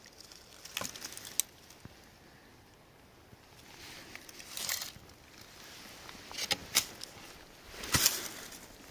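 Scattered brief rustles and scrapes in dry grass and leaf litter, from handling and moving around in the forest floor, the loudest near the end.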